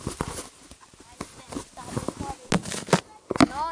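Close-up scuffing and handling noise, with three sharp knocks in the second half, the last two the loudest. A short voiced sound comes just before the end.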